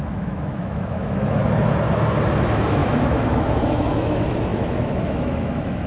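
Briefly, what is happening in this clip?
A pickup truck approaching and driving past close by.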